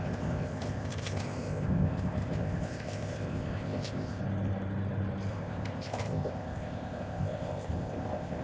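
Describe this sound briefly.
Steady low electrical hum over even background room noise, with a few faint soft clicks.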